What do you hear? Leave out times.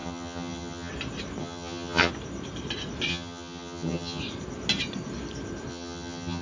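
A knife and bread knocking against a stainless steel plate as a bread sandwich is cut in half and the halves are handled: a few sharp clinks.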